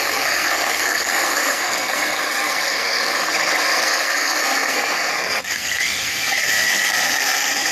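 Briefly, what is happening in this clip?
Sainlogic 6-inch cordless mini chainsaw with a brushless motor, running under load as its chain cuts through a branch about 6 inches thick: a steady high whine.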